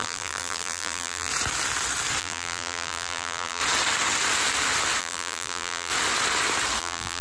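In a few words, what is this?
frying pan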